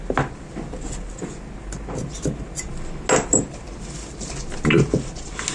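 Tweezers and small metal tools being handled and set down on a workbench, clinking lightly. There are a few separate clicks, the sharpest about three seconds in, and a small cluster about four and a half seconds in.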